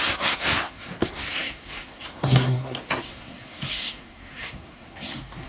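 A canvas tote bag being rubbed and handled by hand: cloth brushing and rustling, with a dull thump about two seconds in.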